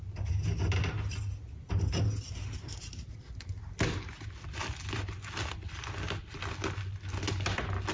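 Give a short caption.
Chunks of gym chalk being crushed and crumbled in the hands over a pile of chalk powder: dense, irregular crunching and crackling.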